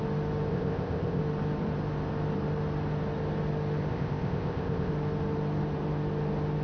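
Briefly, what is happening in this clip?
Outboard motor running at a steady throttle, a constant drone that keeps an even pitch.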